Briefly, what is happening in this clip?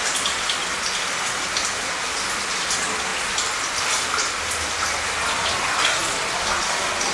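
Light, steady rain falling, with many individual drops ticking on nearby surfaces.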